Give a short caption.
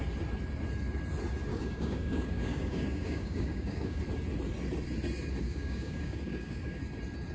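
Freight train cars rolling past close by: a continuous heavy rumble of steel wheels on rail, with a thin, steady high-pitched ring over it.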